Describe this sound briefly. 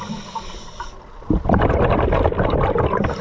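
Scuba diver breathing through a regulator: a short hissing inhale.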